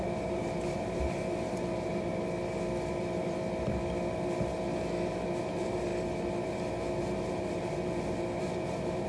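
A steady hum made of several fixed pitches, with a faint click or two about three and a half to four and a half seconds in.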